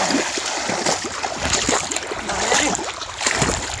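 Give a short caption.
Water splashing and sloshing as legs wade quickly through knee-deep water.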